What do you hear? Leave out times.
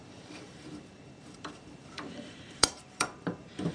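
Small metal clicks and light taps of a thin screwdriver picking at the drive shaft's key and washer inside a belt sander's gear housing.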